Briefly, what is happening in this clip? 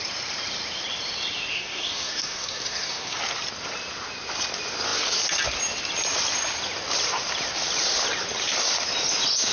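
Outdoor ambience: scattered short bird chirps over a faint steady hiss.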